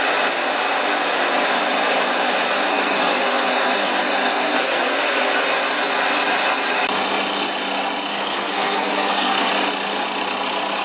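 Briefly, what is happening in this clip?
Wood lathe spinning a timber handle blank while a hand turning tool cuts it, a steady scraping hiss of wood being shaved.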